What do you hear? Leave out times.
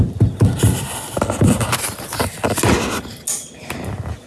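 Irregular light clicks and taps of a doll's hard hands on a toy laptop's keys, in imitation of typing, with a couple of sharper knocks among them.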